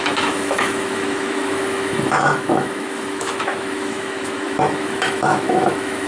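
Plastic toothbrushes dropped one after another into a hard toothbrush holder, clattering against it: a few light clicks near the start, the loudest clunk about two seconds in, and a cluster of knocks about four and a half seconds in. A steady low hum runs underneath.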